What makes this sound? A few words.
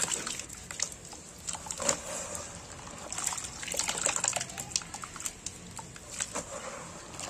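wet cement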